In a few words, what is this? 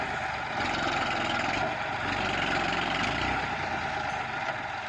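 tractor engine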